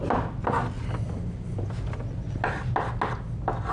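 Chalk writing on a blackboard: sharp taps of the chalk striking the board, each trailed by a short scratchy stroke. There are two near the start, a lull, then a quicker run of about five taps in the second half.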